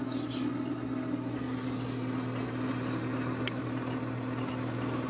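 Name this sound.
lathe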